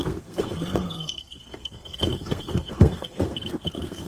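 Irregular thuds, knocks and rustles, with a steady high insect trill underneath.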